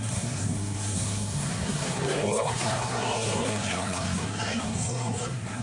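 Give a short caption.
Engines of several autocross cars running on a dirt track.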